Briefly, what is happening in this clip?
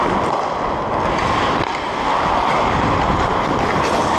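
Ice hockey skate blades scraping and gliding on arena ice in a run of repeated strides, picked up close by a helmet-mounted camera.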